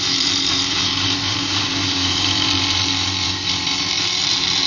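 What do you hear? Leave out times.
Homemade jointer running with a steady hum.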